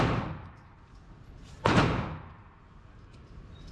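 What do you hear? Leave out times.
Handgun shots in an indoor shooting range, several dozen over the stretch, fired singly and in quick pairs and strings, each with a short echoing tail off the range walls.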